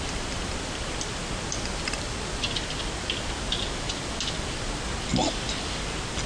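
Scattered light clicks of a computer mouse and keyboard over a faint hiss, with one duller knock about five seconds in.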